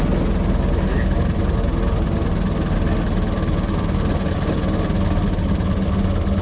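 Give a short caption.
1926 Ford Model T's four-cylinder side-valve engine running steadily under way.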